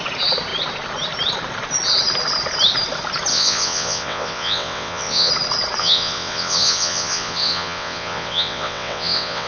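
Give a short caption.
Songbirds chirping and trilling.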